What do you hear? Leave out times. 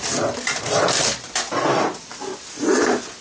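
Handling noise: scattered knocks, scrapes and rustles.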